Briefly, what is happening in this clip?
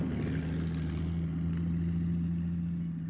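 Spryte tracked over-snow vehicle driving: its engine runs steadily along with the noise of its tracks and wheels.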